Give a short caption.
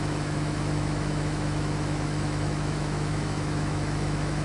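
Steady hiss with a constant low electrical hum and nothing else: the background noise of an old film or tape transfer with no recorded sound.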